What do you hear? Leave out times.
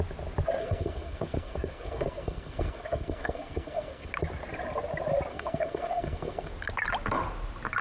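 Kayak paddle strokes splashing and dripping in the water of a sea cave.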